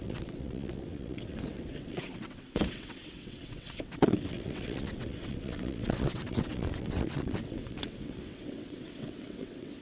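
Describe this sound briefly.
Skis or snowboard sliding and scraping over packed snow on a downhill run, with wind rumbling on the camera microphone.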